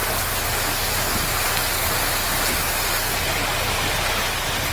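Storm runoff rushing along a street gutter in a steady, even rush of water.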